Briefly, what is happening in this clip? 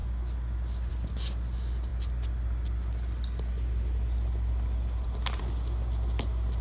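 Phone being handled close to its microphone: fingers rubbing and tapping against it give scratchy rustles and a few clicks over a steady low hum.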